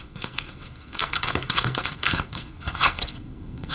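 Tarot cards being shuffled and handled: a rapid run of short, papery clicks and rustles from about a second in, lasting about two seconds.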